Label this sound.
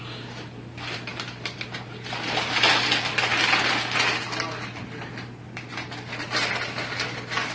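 snack bag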